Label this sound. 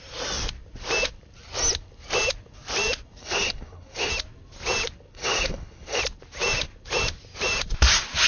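drill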